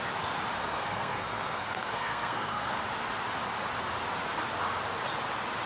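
Steady high-pitched chorus of insects such as crickets, with one faint click about one and a half seconds in.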